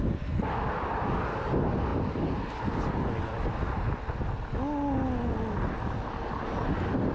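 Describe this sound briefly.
Continuous wind and road rumble on the rider's microphone while riding.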